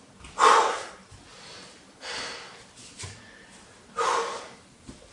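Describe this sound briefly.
A man breathing hard from sandbag lunges.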